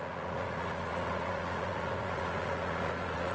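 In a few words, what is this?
tractor engine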